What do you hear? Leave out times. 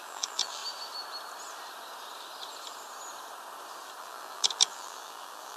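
Grey-headed woodpecker's bill tapping at fat in a wire spiral feeder: scattered sharp taps, singly or in quick runs of two or three, over a faint hiss. Faint high chirps of other birds are heard now and then.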